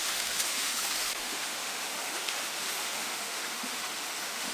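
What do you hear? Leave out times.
Steady rushing noise of running water.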